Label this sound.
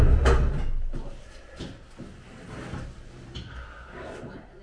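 engine sliding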